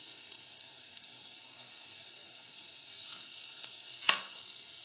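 Breaded chicken-cheese balls deep-frying in hot oil: a steady sizzle with small crackles. A single sharp knock about four seconds in.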